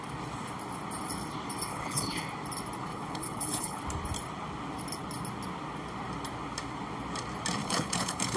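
Domestic straight-stitch sewing machine sewing along a fabric neckline. Its mechanism clicks and rattles in irregular spells, loudest from about a second and a half to four seconds in and again near the end, over a steady background hiss.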